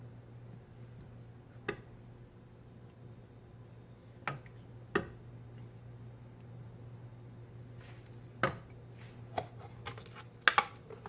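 Metal spoon clinking against a ceramic plate as curry is spooned onto rice: scattered sharp clinks, a few close together near the end, over a steady low hum.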